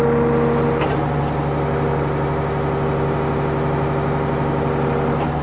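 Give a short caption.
Old backhoe's engine running steadily under load.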